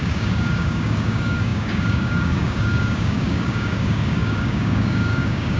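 Reversing alarm on a vehicle, one high tone beeping over and over at a steady pace, over a steady low rumble.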